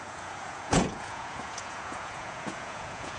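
The rear liftgate of a 2011 Chevrolet Traverse LT slammed shut once, a single sharp bang about a second in.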